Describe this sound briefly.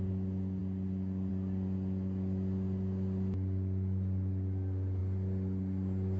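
Seaplane propeller engines droning in flight, heard from inside the cabin.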